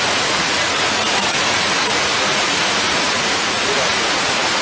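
Steady hiss of static from an aviation VHF radio receiver on an air traffic control frequency, with no transmission being made.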